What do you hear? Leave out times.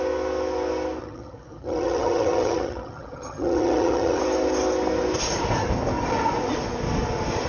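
Freight locomotive (GE ES44AC) multi-chime air horn sounding a series of long and short blasts for the grade crossing.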